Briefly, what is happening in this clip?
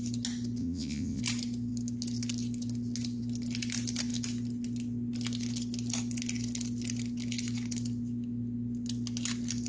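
Tape being picked and peeled off the thermistor wires at a 3D printer's hotend: irregular crackly tearing and crinkling in clusters, with scattered clicks, over a steady low hum.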